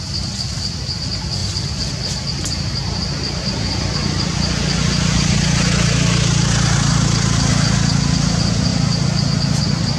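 Insects chirring steadily in a high, fast-pulsing tone. A low rumbling noise swells up around the middle and slowly fades.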